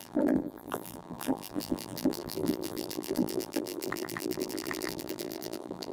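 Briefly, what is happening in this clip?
Ratchet wrench and socket on the 12 mm thermostat housing bolts of an engine: scattered metal clinks and knocks of the tool.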